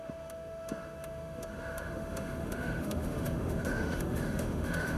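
Inside a car: the low rumble of the running car grows gradually louder under quick, light ticking, about four ticks a second. A held tone fades out in the first few seconds.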